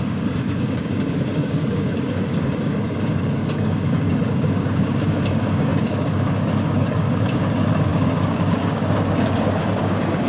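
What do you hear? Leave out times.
Yanmar YH 850 rice combine harvester running steadily under load, its diesel engine and threshing machinery making one dense, continuous mechanical noise.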